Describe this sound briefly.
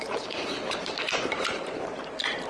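Close-up eating sounds.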